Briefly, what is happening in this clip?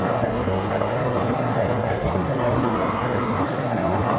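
Boeing 777-300 airliner's twin Rolls-Royce Trent jet engines on final approach and landing: a steady rushing jet noise with a droning whine that grows louder as the aircraft comes near.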